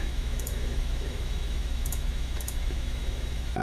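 A few faint, sharp computer mouse clicks, spaced irregularly, over a low steady hum.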